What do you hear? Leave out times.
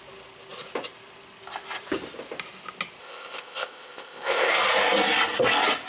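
Plywood speaker-cabinet panels being worked together by hand as a side panel is pushed onto its biscuit joints: scattered knocks and taps of wood on wood.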